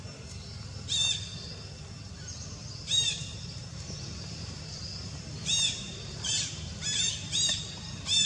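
A bird calling repeatedly: short, high, arched squawks, about nine of them, sparse at first and coming faster in the second half, over a steady low background hum.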